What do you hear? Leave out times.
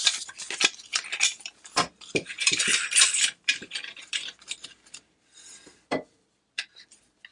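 Handling noise as a Zune Lotoo ZS-2 folding camping shovel is packed away: a fabric cover rustling and rubbing as the shovel head goes into it, with scattered clicks and knocks of the metal handle sections.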